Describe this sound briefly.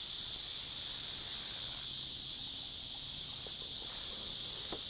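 Steady, dense, high-pitched insect chorus of summer cicadas or similar insects, with low, uneven sloshing from a kayak paddle working the water and a few faint knocks.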